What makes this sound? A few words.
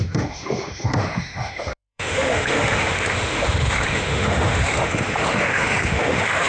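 water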